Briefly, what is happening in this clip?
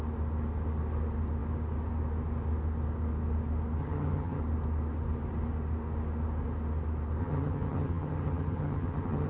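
Tuned Seat Leon FR cruising at motorway speed, heard inside the cabin: a steady low engine drone over tyre and road noise.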